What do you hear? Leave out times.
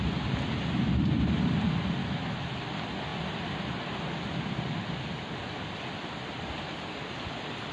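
Heavy rain pouring steadily onto a plastic-sheet shed roof.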